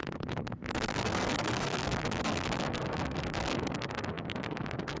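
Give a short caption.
Strong wind buffeting a phone's microphone: a loud, steady rush with many brief crackles from the air and handling.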